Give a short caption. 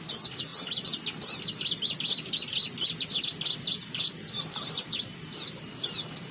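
Small prinia (prenjak/ciblek) calls, most likely a lure recording played to draw the birds in. They come as a dense, fast run of high chirps and trills.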